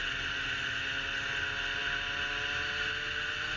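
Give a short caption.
Derbi Senda 50cc two-stroke engine pulling along at road speed.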